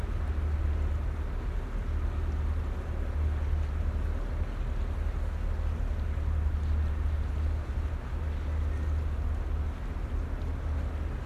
Bosporus soundscape from Istanbul Modern balcony
ship, ferry and air traffic on the Bosporus